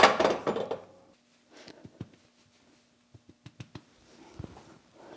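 Steel axle shaft and its universal joint clanking and rattling as they are handled and worked at the vise, loudest in about the first second. After that, only scattered light clicks and taps over a faint steady hum.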